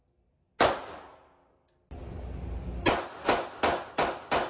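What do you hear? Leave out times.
Shots from a Beretta Pico .380 ACP pistol in an indoor range, each a sharp crack with a long ringing echo.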